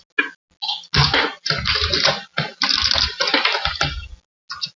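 Computer keyboard typing: a few single keystrokes, then a quick run of keystrokes for about three seconds that stops shortly before the end.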